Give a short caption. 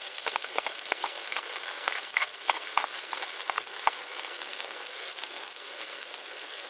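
Food sizzling and crackling in hot oil in a pan, stirred, with short sharp scrapes and clicks of the stirring throughout.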